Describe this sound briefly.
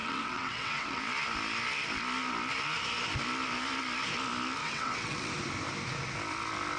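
Dirt bike engine heard close up from the bike as it is ridden around a motocross track. The engine note rises and falls repeatedly with throttle and gear changes.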